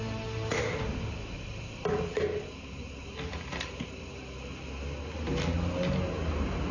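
Plastic food container lid snapped shut: a light click, then two sharp snaps about two seconds in. Then a plastic packet of sliced ham rustles as it is handled.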